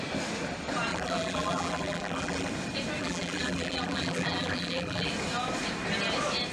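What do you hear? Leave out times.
A moving train: the CRRC Ziyang CDD6A1 diesel-electric locomotive running and wheels rolling on metre-gauge track, a steady running noise with no breaks.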